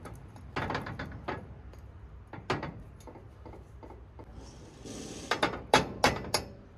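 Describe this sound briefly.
Ball-peen hammer striking a steel bracket plate in a series of sharp, irregularly spaced taps.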